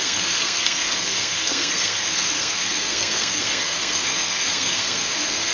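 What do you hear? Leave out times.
Bicycle on a wheel-on indoor trainer under steady pedalling: the rear tyre spinning on the trainer roller gives a steady hiss with a thin high whine over it.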